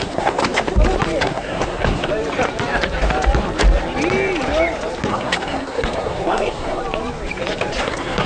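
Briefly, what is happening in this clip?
Outdoor basketball play: a ball bouncing on a concrete court and players' feet running, with sharp knocks scattered throughout over a background of spectators' voices.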